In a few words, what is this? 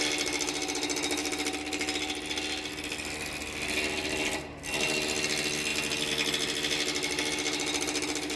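wood lathe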